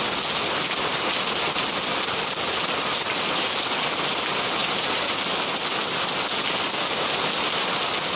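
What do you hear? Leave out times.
Steady rain falling.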